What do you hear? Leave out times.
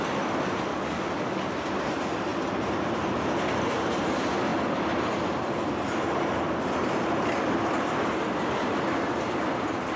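Railroad tank cars of a long freight train rolling past at close range: a loud, steady rumble of steel wheels on the rails.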